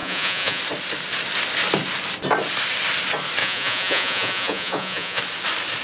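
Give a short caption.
Egg fried rice sizzling in a wok, with a metal ladle repeatedly scraping and knocking against the wok as the rice is stirred and pressed.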